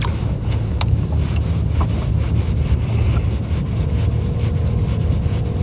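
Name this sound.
handling noise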